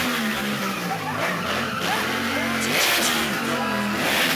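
Sport motorcycle engine revving up and down repeatedly, with the rear tyre squealing and skidding as the bike spins on the spot.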